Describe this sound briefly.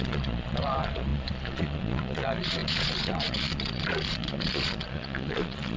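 Boat motor running steadily in gear at trolling speed, with wind noise on the microphone.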